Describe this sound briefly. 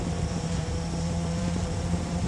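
Blade 350QX quadcopter's electric motors and propellers whining steadily in flight, heard close from the camera mounted on the drone. The pitch shifts slightly now and then as it manoeuvres.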